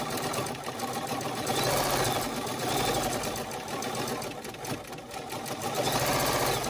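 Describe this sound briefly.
Bernina 505 QE sewing machine stitching continuously in free-motion quilting.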